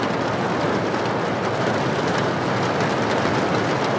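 Steady rain: an even hiss with a faint patter of drops.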